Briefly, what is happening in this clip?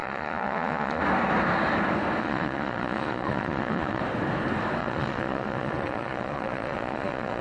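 Gothenburg tram running over the rails towards and past the microphone, a steady rumble with a motor whine.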